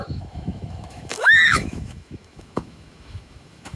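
A boy's short vocal sound, then a loud, rising scream about one and a half seconds in as he flees a pretend grenade, followed by a single click.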